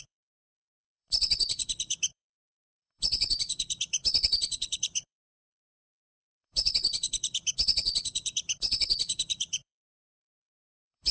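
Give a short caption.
Whistling duck (belibis) calls: rapid runs of short, high whistles falling in pitch.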